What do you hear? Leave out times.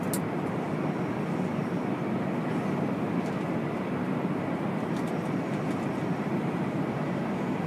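Airliner cabin noise at cruising altitude: the steady, even rush of the jet engines and airflow past the fuselage, with a few faint clicks.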